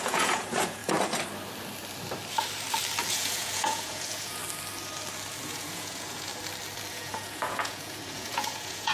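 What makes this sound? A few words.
frying onion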